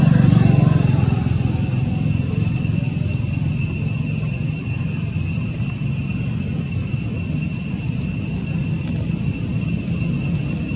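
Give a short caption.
Outdoor ambience.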